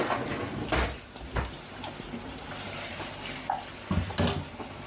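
Chopped red onion sizzling in a small saucepan on the hob, a steady hiss, with a few sharp knocks of the wooden spoon and added vegetables against the pan.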